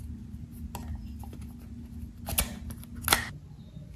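Light plastic clicks and handling noises from a GoPro action camera and its battery being handled, with two sharper clicks about two and a half and three and a quarter seconds in. A low steady hum runs underneath.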